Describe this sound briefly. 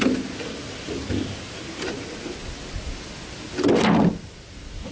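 Hands scraping and brushing dry, sandy soil around a buried plastic jar, with soft rustling throughout and three short, louder scrapes.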